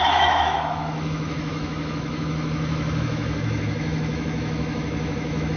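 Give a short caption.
Steady machine hum from a running motor.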